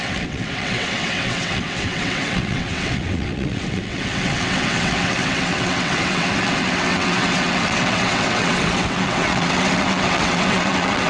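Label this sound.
diesel locomotive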